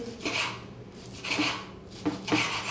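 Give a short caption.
Knife hand-chopping raw sirloin steak on a wooden cutting board.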